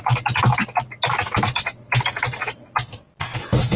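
Computer keyboard being typed on: faint, quick runs of key clicks with short pauses between them.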